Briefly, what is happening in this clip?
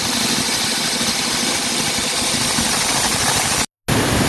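Lapidary rock saw running and cutting through a thunderegg clamped in its vise, the blade throwing off a spray of water coolant: a loud, steady, hissing noise.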